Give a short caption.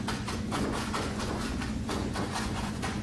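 Chinese ink brush dabbing and stroking on xuan paper mounted on a board.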